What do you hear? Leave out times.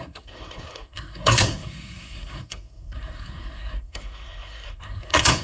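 Plastic clicks and snaps from a JVC VHS-C camcorder being handled, its cassette compartment and controls worked by hand.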